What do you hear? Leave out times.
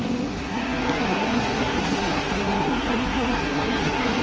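Boeing 767-200ER's jet noise on the apron.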